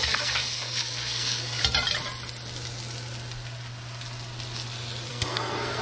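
Vegetables sizzling in hot oil in a carbon-steel wok, stirred with a wooden spatula, with a sharp knock about one and a half seconds in. About five seconds in, a click is followed by a steady roar from a butane blowtorch lighting.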